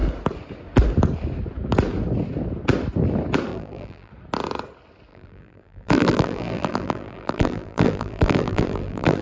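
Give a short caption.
200-shot compound fireworks battery firing, a rapid string of launch thumps and bursting cracks.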